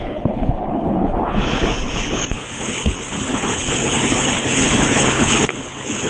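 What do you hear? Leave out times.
Lake water rushing and spraying under a knee board being towed behind a motorboat, with wind buffeting the GoPro microphone.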